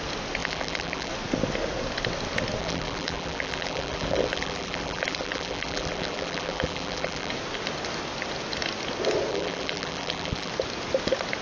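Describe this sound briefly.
Underwater reef crackle recorded through the camera.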